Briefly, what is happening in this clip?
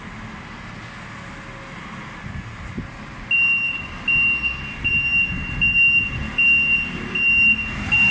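FTMH FTF 33-12 heavy forklift's diesel engine running, its pitch rising and falling with a whine as it works.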